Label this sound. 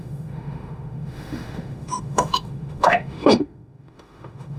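power drill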